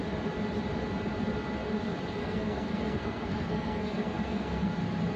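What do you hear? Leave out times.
Trolza-5275.07 Optima trolleybus heard from inside its passenger cabin: a steady electric hum with several held tones over a continuous rumble.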